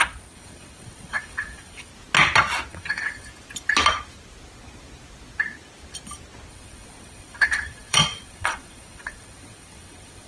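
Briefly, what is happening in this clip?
A cat batting a wooden toy that hangs on a string from a window handle, so that the toy knocks and clinks against the window frame and handle. Sharp knocks come at irregular intervals.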